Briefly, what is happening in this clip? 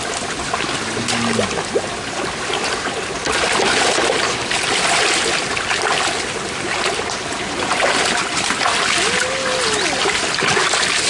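Small rocky stream trickling, with scattered scuffs and clicks of footsteps and rustling on rock and grass.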